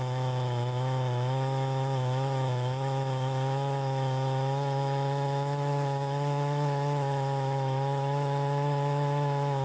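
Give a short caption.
Clone two-stroke chainsaw with a 36-inch bar and full-chisel chain running under load, cutting through a thick log of green hardwood.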